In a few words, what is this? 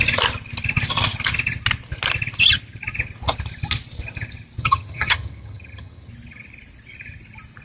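animal call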